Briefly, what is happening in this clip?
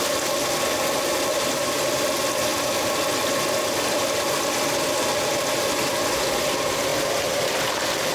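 Chicken pieces deep-frying in a large wok of hot oil, a loud, even sizzle with a steady hum underneath.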